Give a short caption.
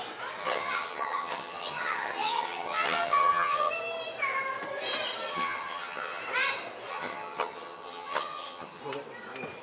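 Children playing, their high voices calling and chattering over one another throughout.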